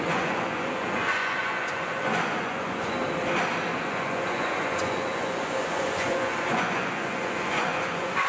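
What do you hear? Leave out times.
Hydraulic static pile driver running under test: its hydraulic power unit gives a steady whine over loud, even machine noise, with scattered metallic knocks as the long and short walking boats are operated to check that they move without blockage.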